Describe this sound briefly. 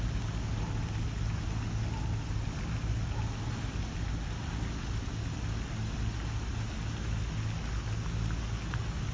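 Water from a large public fountain splashing steadily into its pool, an even rushing hiss, with a steady low hum underneath.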